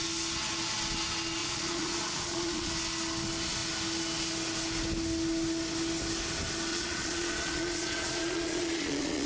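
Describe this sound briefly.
Boeing 777-200ER's two turbofan engines at taxi power: a steady whine over a rushing roar.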